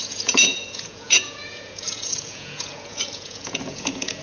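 A metal teaspoon clinking against a drinking glass as half a lime is squeezed by hand over it: two sharp ringing clinks in the first second and a half, then lighter taps.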